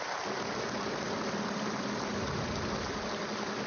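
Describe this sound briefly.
Wheel of Fortune prize wheel spinning, its pegs clicking rapidly past the pointer flippers into a steady rattle, under studio audience applause.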